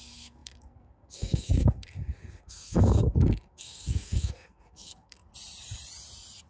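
Aerosol spray paint can sprayed in a string of short hisses, about six bursts of a second or less each with brief pauses between, as a graffiti tag is written.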